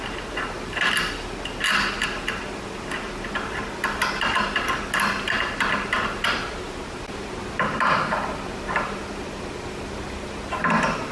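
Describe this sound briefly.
Light metal handling clatter: a gas hose and the cylinder's retaining chain knock against the gas cylinder and cart while the hose's brass fitting is worked onto the regulator. It comes as scattered clinks and knocks.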